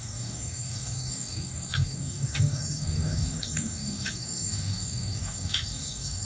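Steady high-pitched chorus of forest insects, crickets or cicadas, shrilling without pause, with a few sharp clicks close by, the loudest about one and a half and five and a half seconds in.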